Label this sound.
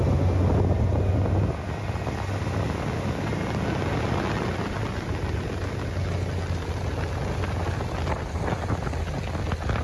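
outboard motor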